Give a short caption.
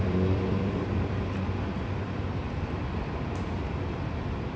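Road traffic: a steady rush of passing vehicles.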